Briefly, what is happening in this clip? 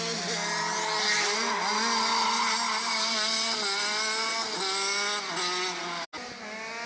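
Go-kart engines running on a track, revving up and down again and again as the karts brake into and accelerate out of corners, over a steadier lower engine note.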